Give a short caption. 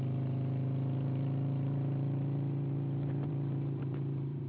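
Cruiser motorcycle engine running steadily at road speed, heard from on the bike.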